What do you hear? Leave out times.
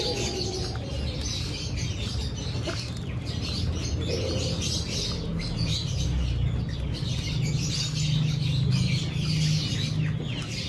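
Woven young coconut-leaf pouch (puso) rustling and crinkling as fingers loop and thread its loose strands through to close it. Birds chirp throughout.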